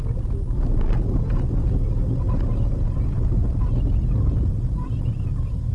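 Steady low rumble of road and engine noise inside a Maruti Suzuki WagonR's cabin as it drives over a broken, patchy road.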